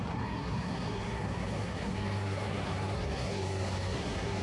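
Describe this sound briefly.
Road traffic: vehicles passing one after another, each swelling and fading over a steady low rumble.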